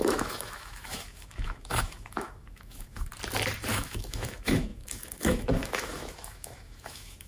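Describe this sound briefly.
Hands squishing, stretching and pressing a blue foam-bead slime, making dense irregular crackles, clicks and small pops in bursts, with a few short lulls between handfuls.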